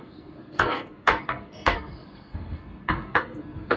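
Chalk writing on a blackboard: a run of sharp taps and short scrapes, about eight strokes at an uneven pace.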